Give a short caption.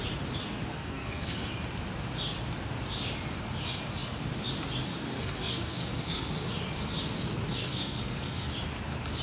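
Small songbirds chirping busily in quick, short notes, some of them gliding, with a steady low rumble underneath.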